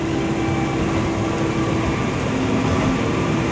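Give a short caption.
Kanto Railway KiHa 310 diesel railcar's DMH17 eight-cylinder diesel engine running under power, heard inside the car.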